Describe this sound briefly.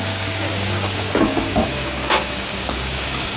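Vegetables sizzling in a frying pan as they are stirred and tossed, with a utensil knocking against the pan many times at irregular intervals.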